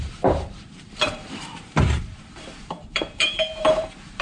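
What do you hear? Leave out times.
Irregular sharp metallic clinks and knocks with some scraping, from hand tools and a football boot being handled at a workbench, over a faint steady low hum.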